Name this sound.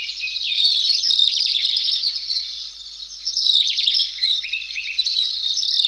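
bird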